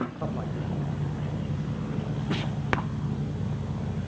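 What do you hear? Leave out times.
A kick landing on a hanging heavy bag.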